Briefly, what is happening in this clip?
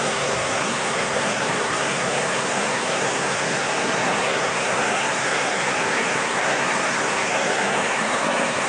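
Steady rush of a fast mountain river running over rocks.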